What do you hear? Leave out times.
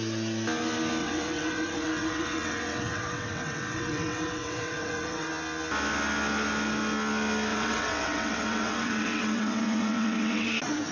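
Pressure washer running, spraying diluted sodium hypochlorite disinfectant onto the walls of a water cistern: a steady motor hum under the hiss of the spray. The sound jumps abruptly a few times.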